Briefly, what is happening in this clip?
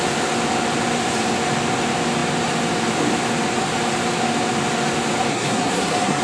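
Steady hum of factory machinery and ventilation: an even rushing noise with several constant tones, unchanging.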